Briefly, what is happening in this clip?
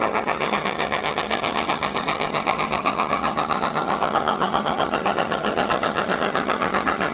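Steam locomotive 7828 'Odney Manor', a two-cylinder 'Manor' class 4-6-0, approaching with a train, its rapid exhaust beats growing louder.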